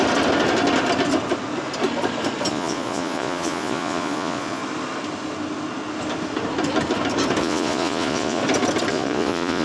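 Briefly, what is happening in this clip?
Caterpillar 963K tracked loader working: diesel engine under load with a rapid metallic clatter from its steel tracks, the level rising and falling several times as the machine moves.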